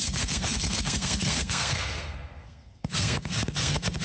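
Fireworks going off in rapid volleys of sharp bangs with a low rumbling echo beneath. One quick string of reports fades after about two seconds, and a second string starts about three seconds in.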